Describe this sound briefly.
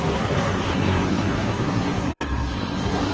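Street traffic noise.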